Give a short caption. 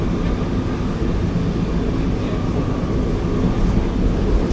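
Alstom R151 metro train running between stations, heard from inside the passenger car: a steady rumble, with a few faint clicks.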